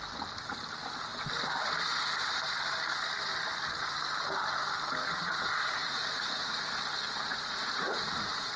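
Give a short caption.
Chicken-and-shrimp patty deep-frying in hot oil: a steady sizzling and bubbling, with a few light knocks from a wooden spatula in the pan.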